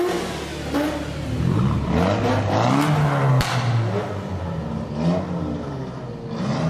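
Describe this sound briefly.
Modified car engines revving and accelerating away one after another, their pitch rising and dropping again and again through gear changes. A few sharp exhaust cracks come with them.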